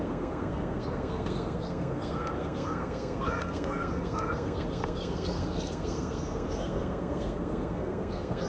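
Birds calling in the trees: a quick run of short, high chirps lasting several seconds, with a few lower repeated calls mixed in, over a steady low background rumble.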